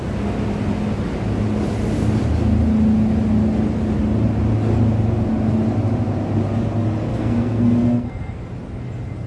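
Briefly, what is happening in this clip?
Heavy road traffic on the bridge: a large vehicle's engine running with a steady, deep drone.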